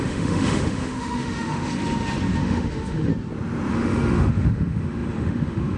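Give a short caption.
Jet airliner engines: a departing jet's engine whine falls steadily in pitch over its roar as it climbs away.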